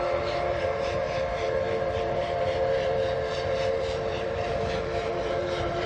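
Steam locomotive whistle blown in one long, steady blast of several notes at once, over the low rumble of the moving train; it cuts off suddenly near the end.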